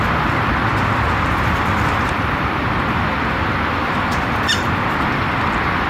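Steady outdoor background hiss, with one short sharp click-like sound about four and a half seconds in.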